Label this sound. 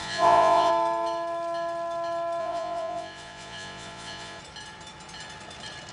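train horn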